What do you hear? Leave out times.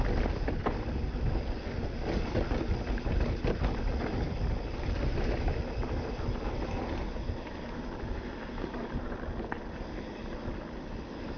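Wind buffeting the microphone over the rattle and tyre noise of a mountain bike riding a dirt trail, with sharp knocks from bumps.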